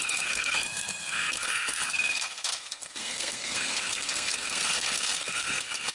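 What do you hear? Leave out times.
Continuous clattering and rattling of thin sheet metal being handled and clamped on a steel tool-cabinet bench, with a faint steady high whine through much of it.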